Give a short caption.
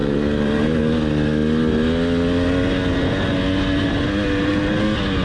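Single-cylinder two-stroke engine of a KTM XC-W 300 TPI dirt bike under way, its pitch rising and falling with the throttle. Short blips come first.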